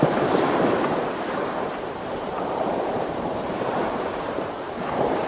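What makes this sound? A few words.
sea waves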